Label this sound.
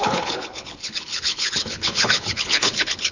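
filing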